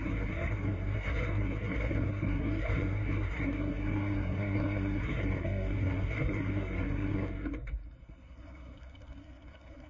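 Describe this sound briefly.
Hondo drag boat's big-block Chevy V8 running steadily under way, heard onboard with water and hull noise.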